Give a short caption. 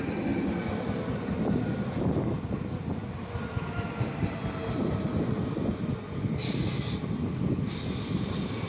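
Alstom Régiolis regional electric-diesel multiple unit passing close by on the platform track.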